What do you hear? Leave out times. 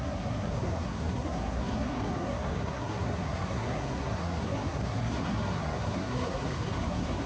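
Steady city street traffic noise: cars, trucks and buses passing in a continuous low rumble.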